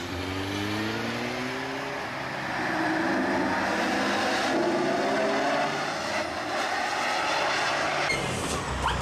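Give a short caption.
Heavy diesel truck tractors driving past one after another, their engines climbing in pitch as they pull away and change gear.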